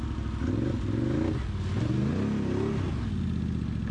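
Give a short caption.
Can-Am Outlander 850XT ATV's V-twin engine running while riding, its pitch rising and falling again and again as the throttle is opened and closed.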